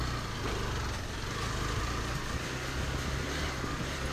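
Motorcycle engine running at low, steady revs under the rider, as the bike crawls over a rough, muddy stony track. The rider reckons the clutch has got hot from the slow going.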